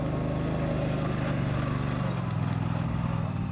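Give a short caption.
Club Car IntelliTrak 4x4 UTV's engine running as it drives.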